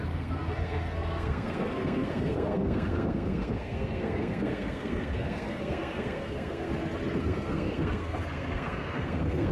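Fireboat engines running with a steady low drone, strong at first, easing off about one and a half seconds in and coming back near the end, over a wash of outdoor noise.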